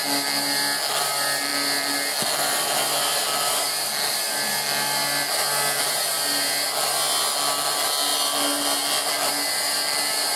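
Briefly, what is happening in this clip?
Rotary carving tool running steadily, its bit engraving flower rosettes into hard maple with a constant high hiss. A low motor hum rises and falls as the cut loads the bit.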